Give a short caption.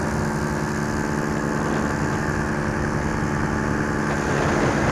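A small propeller engine running steadily in flight, a constant buzzing hum with air rushing past.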